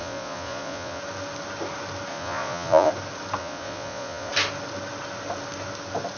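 Cream with onion and spices (malai ki sabzi) sizzling in a pan while it is stirred, with a spoon clinking and scraping against the pan a few times, loudest about three seconds in and again about four and a half seconds in. A faint steady hum runs underneath.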